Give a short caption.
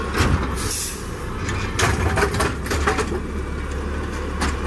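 Natural-gas Peterbilt 320 automated side-loader garbage truck at work: the engine runs steadily while the hydraulic arm lifts and tips a recycling cart.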